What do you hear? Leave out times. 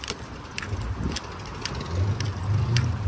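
Irregular light clicks and jingling as a chihuahua walks on a leash.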